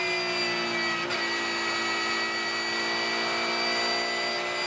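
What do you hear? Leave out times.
Porsche 911 (992) GT3 Cup car's naturally aspirated flat-six racing engine, heard loud from inside the cockpit. Its pitch climbs under acceleration and falls off under braking, several times over, with a few stretches held steady.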